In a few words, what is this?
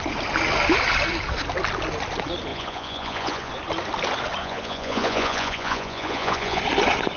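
sea waves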